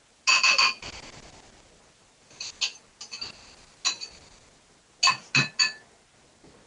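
Light metallic clinks of a utensil against a mixing bowl, in quick groups of two or three with a short ring: hand-stirring a lemon-tahini dressing and tapping the utensil on the bowl.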